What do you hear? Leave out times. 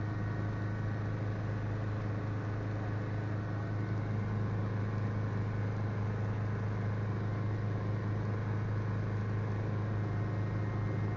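Schweizer (Hughes) 300C/269C helicopter heard from inside the cockpit in flight.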